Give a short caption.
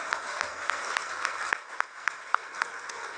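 Audience applauding.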